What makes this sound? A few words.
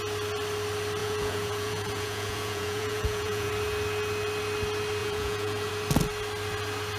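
sandpaper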